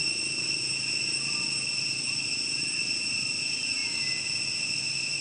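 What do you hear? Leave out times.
Insects droning: a steady, high-pitched, unbroken whine.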